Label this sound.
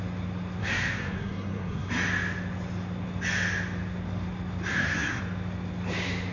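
breathing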